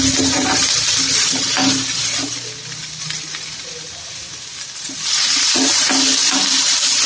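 Sliced onions sizzling in hot oil in a kadai while a metal spatula stirs them, scraping and tapping against the pan now and then. The sizzle drops away for a couple of seconds midway, then picks up again.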